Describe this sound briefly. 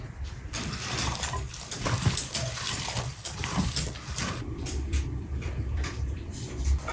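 Hands mixing and kneading flour into a soft dough in a bowl, with faint irregular pats and small clicks.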